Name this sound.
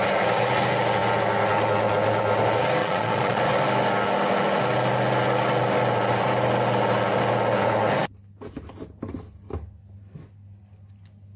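blender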